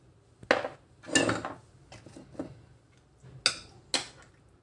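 Metal utensil clinking and scraping against a glass baking dish as chicken pieces are stirred into their marinade: a few short separate knocks, two of them close together near the end.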